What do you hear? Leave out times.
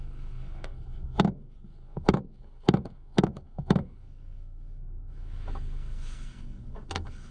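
A 2007 Mitsubishi Lancer's 1.6-litre 4G18 four-cylinder engine drones steadily, heard from inside the car while driving.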